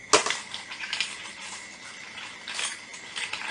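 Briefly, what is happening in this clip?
Metal tools and parts being handled: a string of sharp clinks and knocks.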